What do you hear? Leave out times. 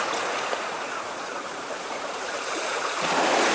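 Sea surf washing on a shore, a steady rush of water that swells and ebbs.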